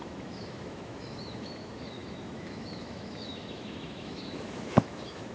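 Woodland ambience: a steady background hiss with a small bird's short, high chirps repeating throughout. One sharp click or knock about four and a half seconds in.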